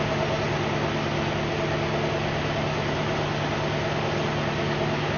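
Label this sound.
hum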